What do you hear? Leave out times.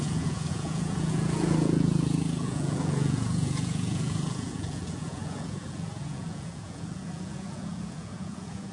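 Road traffic passing: motor vehicles' engine rumble swelling and fading as they go by.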